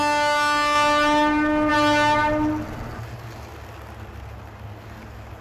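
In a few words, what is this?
train horn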